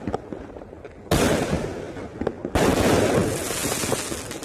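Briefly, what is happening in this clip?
A 12-shot consumer firework cake firing: a rapid series of sharp, crisp bangs as the shells launch and burst, each with a brief crackling tail.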